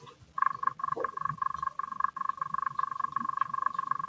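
A faint, steady trilling call at two pitches, starting about half a second in over near silence, typical of a calling animal.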